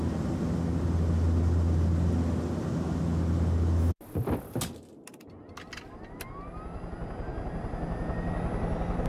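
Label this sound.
aircraft engine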